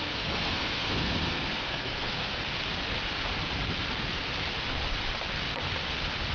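Steady heavy rain falling, with a low rumble of thunder underneath. One sharp tick sounds about three-quarters of the way through.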